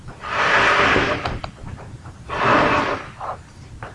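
Two hissing breaths, each about a second long and about two seconds apart, with a few light computer-mouse clicks between them.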